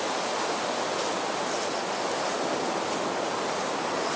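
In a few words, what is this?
ocean surf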